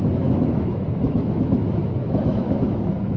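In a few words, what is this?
train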